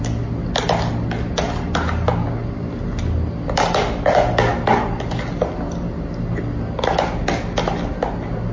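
A plastic spoon scraping and tapping inside a clear plastic food container of açaí with tapioca flour: irregular clicks and scrapes, with a quick cluster about three and a half seconds in and another near the end.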